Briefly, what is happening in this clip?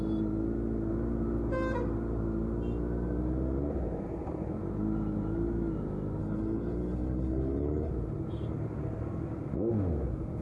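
Motorcycle engine at low speed in stop-and-go traffic, its note rising and dropping again and again as the throttle is opened and closed.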